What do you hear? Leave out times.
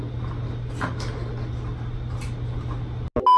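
A few light clicks over faint room hum.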